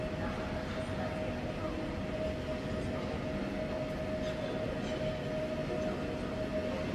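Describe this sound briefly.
Train running with a steady hum and rumble, holding an even pitch throughout.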